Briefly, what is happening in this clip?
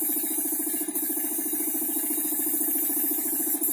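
Compressed-air spray gun hissing as clear coat is sprayed onto a van body panel, over a loud, steady mechanical hum.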